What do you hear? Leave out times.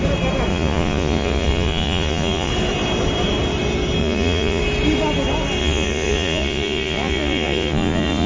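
Busy street noise: traffic and people's voices and calls, at a steady level throughout.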